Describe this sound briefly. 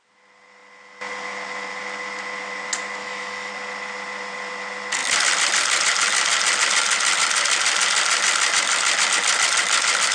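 Siemens T37i teleprinter. Its motor starts up and hums steadily.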